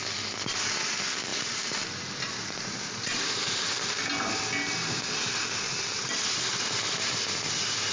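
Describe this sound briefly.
Beef steak searing on a hot ridged grill pan.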